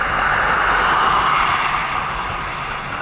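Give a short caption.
Steady road and wind noise from travelling along a paved road.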